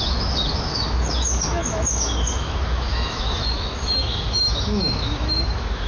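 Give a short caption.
A small songbird sings runs of quick, high notes that each fall in pitch.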